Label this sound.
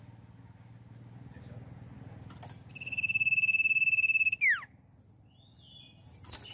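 common iora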